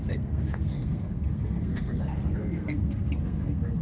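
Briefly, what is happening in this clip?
Airliner cabin noise inside an Airbus A350-900 moving slowly on the ground: a steady low rumble, with faint passenger voices.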